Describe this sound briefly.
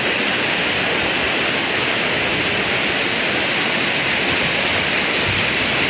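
Steady rushing of a fast, muddy flood torrent churning through a volcanic riverbed: a rain-fed lahar flood, still swelling.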